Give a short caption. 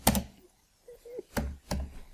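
Computer keyboard being typed on: a dozen or so separate, irregular key clicks.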